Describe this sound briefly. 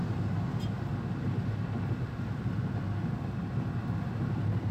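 Car cabin noise while driving at a steady speed: a continuous low hum and rumble of engine, tyres and road, loud and even throughout.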